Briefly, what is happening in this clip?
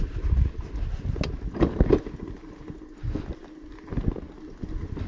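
Bicycle rolling over a rough, overgrown dirt trail: irregular rattles and knocks as it goes over bumps, with a low wind rumble on the microphone.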